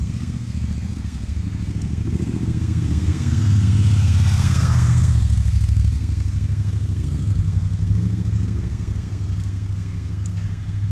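Motor vehicle engine rumbling low and steadily in street traffic, swelling louder for a couple of seconds around the middle.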